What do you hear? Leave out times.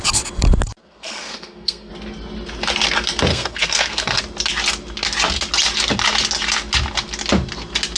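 Clear plastic wrapping crinkling and crackling as it is handled, cut with a utility knife and peeled off a chainsaw cylinder. A few dull knocks on the workbench break in.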